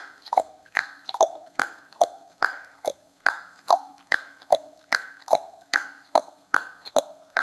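Tongue clicks: the tongue struck against the roof of the mouth in a steady, even series of about two and a half clicks a second, alternating between a lower and a higher pop.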